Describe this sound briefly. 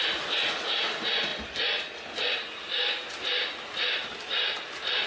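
Lionel Hogwarts Express O-gauge model steam locomotive running.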